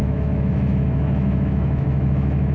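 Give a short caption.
Bus engine and drivetrain running under road noise, heard from inside the passenger cabin while under way.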